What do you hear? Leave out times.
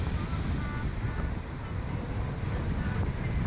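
Steady airflow of paraglider flight buffeting the action camera's microphone: a loud, continuous low rumble.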